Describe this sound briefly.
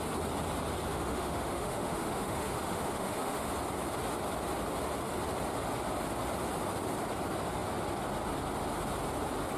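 Ocean surf breaking steadily on the shore.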